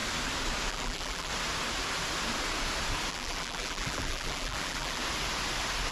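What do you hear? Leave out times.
Steady rush of falling and flowing water from a waterfall.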